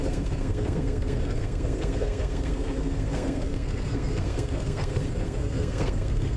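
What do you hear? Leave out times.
North Shore Line 749 electric interurban car running along the track, a steady rumble and hum with occasional sharp clicks from the wheels.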